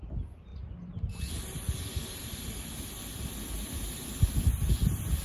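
Cordless drill running steadily under load for about five seconds, starting about a second in, as screws are driven to mount a boat hatch on a camper roof; wind rumbles on the microphone underneath.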